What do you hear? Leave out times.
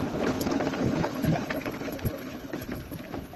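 Niner mountain bike rattling down a rocky trail, a steady clatter of many small knocks from the chain, frame and wheels over stones, with rushing noise from wind on the microphone.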